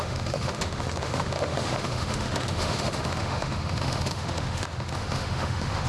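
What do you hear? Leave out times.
Dodge 2500 pickup's engine running steadily under load in four-wheel-drive low as it backs out of the mud, a deep continuous rumble with scattered crackling over it.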